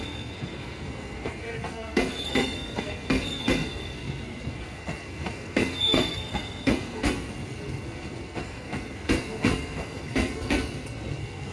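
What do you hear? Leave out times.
Wheels of an E217 series train, towed unpowered by a locomotive, rolling slowly.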